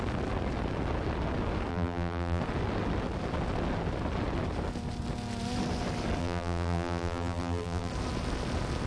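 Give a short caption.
Motors and propellers of a camera-carrying drone running steadily, heard from its onboard camera, with wind buffeting the microphone.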